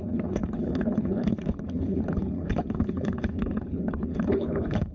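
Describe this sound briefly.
Riding noise from a moving bicycle: a steady low rumble of wind on the microphone, with frequent rattling clicks as the bike and its mounted camera jolt over the path.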